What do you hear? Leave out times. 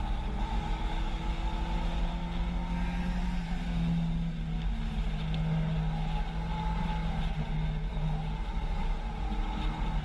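Kawasaki Z750's inline-four engine under way, heard from on board.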